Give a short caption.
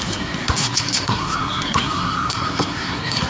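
A basketball being dribbled on a paved outdoor court.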